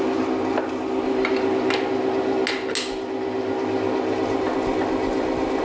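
Elliott 10M metal-shaping machine running with a steady motor hum, and a few sharp clicks in the first half.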